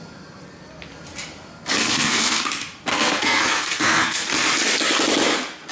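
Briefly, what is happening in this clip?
Cowboy boots stamping on and grinding a pile of broken model train building pieces.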